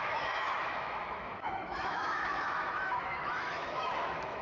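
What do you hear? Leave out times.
Young boys' football team shouting a team cheer together, in loud repeated bursts.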